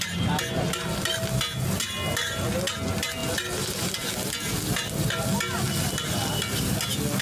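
Metal spatula chopping and scraping egg and vegetables on a flat iron griddle: rapid, uneven metallic clanks, about three a second, each with a short ring.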